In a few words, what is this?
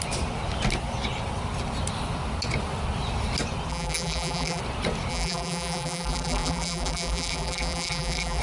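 wrench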